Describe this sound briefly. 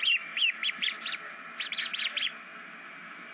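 Ducklings peeping, many short high-pitched calls in quick clusters, with a few quieter lulls between.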